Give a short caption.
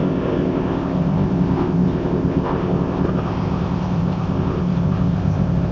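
Supercar engines idling, with revs rising and falling as a car pulls out of the line.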